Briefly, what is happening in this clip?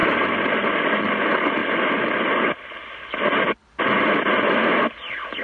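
Kenwood TS-480 transceiver's speaker on 29.300 MHz FM giving out a loud buzzing noise with a steady tone in it, cutting out briefly a few times. It is an unidentified strong signal coming in over S9 and drowning out the other station.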